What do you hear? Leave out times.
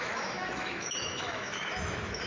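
Basketball being dribbled and passed on a hardwood-style court in a large echoing sports hall, with repeated ball bounces and players' calls and shouts throughout.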